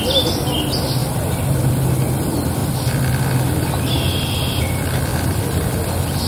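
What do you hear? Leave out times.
Outdoor ambience: scattered short bird chirps over a steady low hum.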